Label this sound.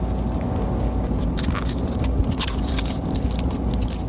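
chopsticks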